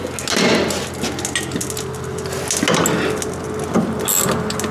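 Scattered sharp metallic clinks and knocks from hand tools on a steel ball-joint puller being tightened on a seized drag-link taper, the loudest about half a second in.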